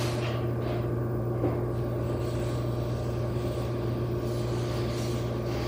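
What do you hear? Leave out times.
Steady low mechanical hum in a quiet room, with a few faint soft rustles.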